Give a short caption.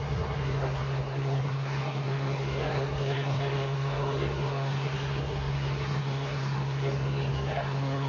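A boat's engine running steadily, a continuous low drone that holds at an even level throughout.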